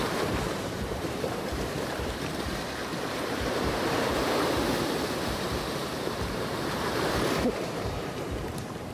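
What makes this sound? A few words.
ocean waves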